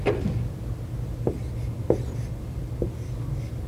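Chalk writing on a blackboard: about four short, sharp taps and light scrapes as symbols are written, over a faint steady room hum.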